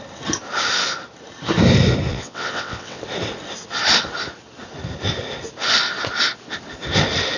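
Hand tap cutting threads in a drilled hole in a metal plate, turned stroke by stroke with a T-handle tap wrench and lubricated with Anchorlube tapping fluid: short scraping, squeaky bursts about every second or two.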